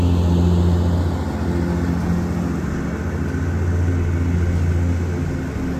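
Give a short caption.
Caterpillar diesel engine of a Scag Turf Tiger zero-turn mower running steadily as the mower travels across the lawn, its hum swelling and easing a little as it moves.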